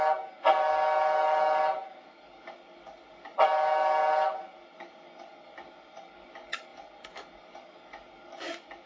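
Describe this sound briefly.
Sound unit of a Tamiya 1/14 Mercedes-Benz RC truck (MFC-03 multi-function control) playing through its small speaker.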